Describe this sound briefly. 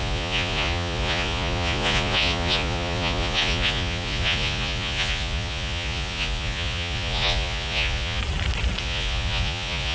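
Crackling ambience.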